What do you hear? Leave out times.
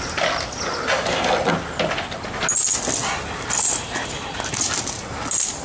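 Chained dog jumping about for food held above it, its metal chain jingling in several short bursts.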